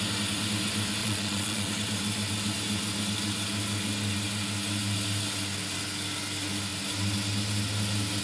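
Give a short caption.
Small electric corn grinder with a cyclone separator running steadily, grinding corn into meal: a constant motor hum under a hiss of air and grain as the kernels are drawn up the suction hose.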